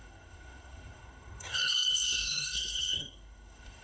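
A woman's high-pitched squeal of excitement, about a second and a half long, starting a little before the middle and sinking slightly in pitch before it cuts off.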